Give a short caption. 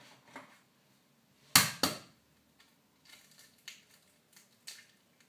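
An egg cracked by hand.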